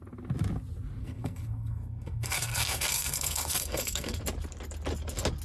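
Handling noise inside a car: a busy run of small clicks and rustles, starting about halfway through, as things are moved about near the centre console, over a low steady hum.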